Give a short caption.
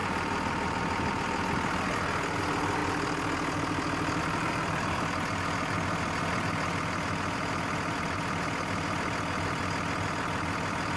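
Cummins ISB 5.9-litre straight-six turbo diesel in a Freightliner MT55 truck idling steadily, with a light diesel clatter.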